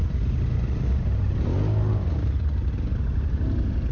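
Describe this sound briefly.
Off-road engines running close by: a steady low rumble of quad bikes.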